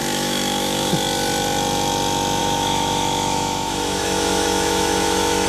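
Portable electric air compressor running steadily with a hum and hiss, just restarted after its tripped cut-out was reset. The sound changes about four seconds in.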